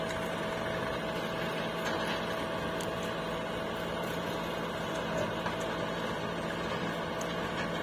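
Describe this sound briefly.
JCB 3DX backhoe loader's diesel engine running under hydraulic load while the backhoe digs.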